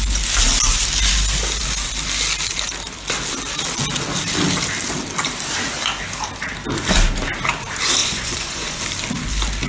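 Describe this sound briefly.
Close-up eating sounds: a steady crackle of crisp grilled food and plastic gloves as it is torn apart and chewed, with scattered sharp crunches.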